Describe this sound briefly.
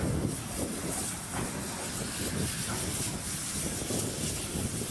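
A steam locomotive moving off slowly under steam.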